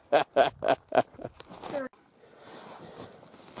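A man laughing in short, quick bursts for about a second, then after a pause faint outdoor background noise.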